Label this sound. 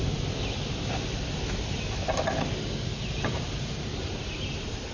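birds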